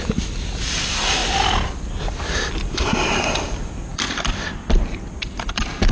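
Hands rubbing and pressing across carpet pile along a glued-down seam, a soft rustling, then several sharp clicks and knocks as a small hand seam roller is handled and set down on the carpet.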